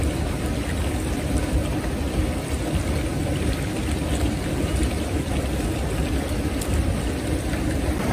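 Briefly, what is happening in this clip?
Steady rush of running water at a hot-spring pool, with a deep rumble underneath.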